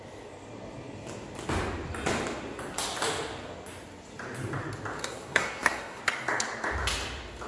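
Table tennis ball being struck back and forth in a rally, sharp clicks of ball on bat and table. The hits come in two runs, the later one quicker and louder, from just past the middle to near the end.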